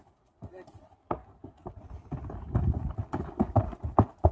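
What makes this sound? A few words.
horse hooves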